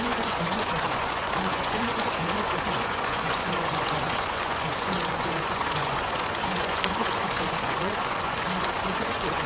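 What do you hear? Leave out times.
Steady water-like hiss, like rain or boiling water, with a faint, muffled low voice speaking indistinctly underneath: the layered spoken affirmations of a subliminal track.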